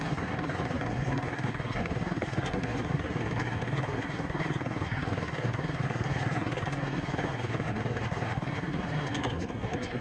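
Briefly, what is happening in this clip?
A motor vehicle's engine running steadily, heard from on board as it drives along, with a strong, even hum.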